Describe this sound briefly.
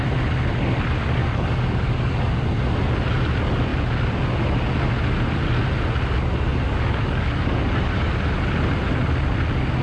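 BMW R1200GS Adventure's flat-twin boxer engine running steadily while riding, heard as a low, even drone under a constant rush of wind and road noise.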